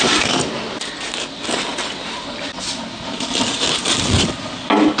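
Pan-fried flatbreads with crisp, lacy bottoms being handled and stacked on a bamboo tray: light crackling, rustling and small taps, with brief louder bursts at the start and near the end.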